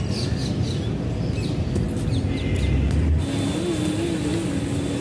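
Outdoor ambience: a steady low rumble of distant traffic, with a few bird chirps in the first second and a brief bump a little over three seconds in.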